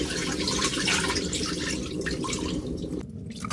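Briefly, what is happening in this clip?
Water splashing and dripping in a small tiled pool, in stretches separated by quieter moments.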